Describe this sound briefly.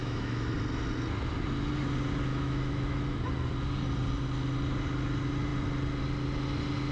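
Royal Enfield Interceptor 650's 648 cc parallel-twin engine running steadily under way, heard from the rider's seat with wind and road noise.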